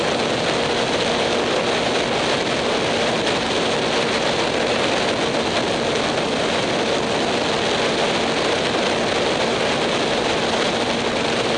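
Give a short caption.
Steady wind rush over a helmet-mounted camera at highway speed, with a 2008 Yamaha R6's inline-four engine running at a constant cruising pitch underneath.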